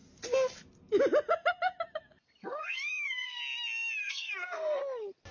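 Cat calls: a quick run of short meows, then one long drawn-out yowl that rises sharply, holds and falls away.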